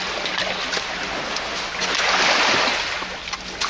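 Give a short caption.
Sea waves washing in on the shore.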